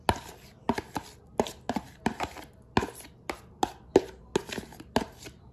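Repeated sharp taps of a kitchen utensil, two to three a second and unevenly spaced.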